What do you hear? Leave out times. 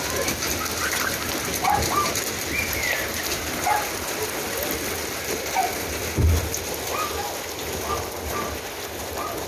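Steady rain falling on pavement, cars and lawn during a hailstorm.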